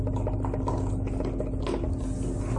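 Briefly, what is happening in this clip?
Miniature Australian Shepherd gnawing a breastbone with its back teeth: a fast, uneven run of small crunching clicks of teeth on bone, with a few sharper cracks.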